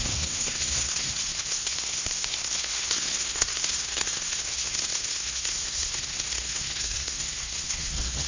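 Dry grass burning in a field fire: a steady crackling hiss of flames, with two sharper pops about two and three and a half seconds in.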